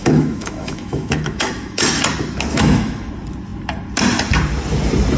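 Sliding glass door being unlatched and opened: a string of sharp clicks and clunks from the handle latch and frame, with a louder knock about four seconds in. After that a steady hiss of wind comes in as the door opens.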